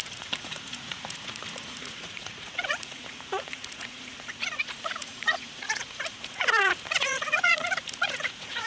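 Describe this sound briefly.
Footsteps on a dirt-and-stone forest trail, with people's voices calling out now and then.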